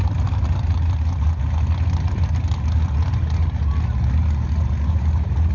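Drag car's engine idling loudly after a burnout, a steady low rumble.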